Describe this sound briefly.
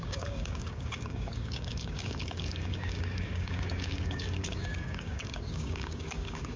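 A dog chewing and crunching a raw chicken foot, with irregular sharp crunches of small bones.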